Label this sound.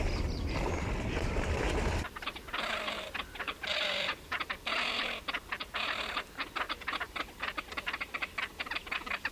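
splashing water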